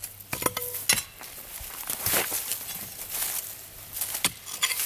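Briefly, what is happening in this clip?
Steel digging bar and pick mattock working stony soil around a buried rock: irregular metal clinks and knocks against stone, with scraping through dirt between the strikes.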